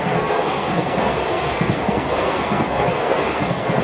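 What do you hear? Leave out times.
Level-crossing warning bell ringing in quick, even pulses.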